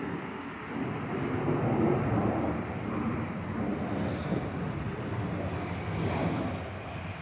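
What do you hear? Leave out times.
Twin turbofan engines of an Embraer regional jet climbing out after takeoff.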